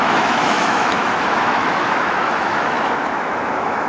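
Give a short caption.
Steady noise of dense motorway traffic.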